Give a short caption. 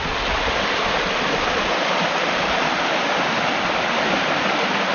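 Steady rush of a stream cascading over rocks.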